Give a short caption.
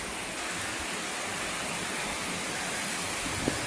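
Heavy typhoon rain pouring steadily, an even rushing hiss.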